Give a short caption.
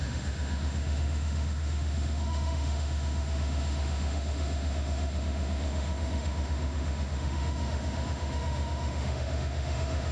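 GM-engined CFR class 65 diesel-electric locomotive pulling away with a passenger train.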